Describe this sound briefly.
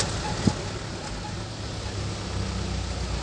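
Steady engine and road rumble heard from inside a moving car.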